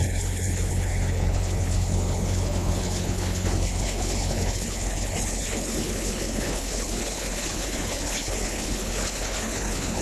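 Engine-driven four-fan cutter (thresher) running steadily: a low engine hum under a dense, loud rushing noise from the machine. About four and a half seconds in, the low hum drops back while the rush carries on.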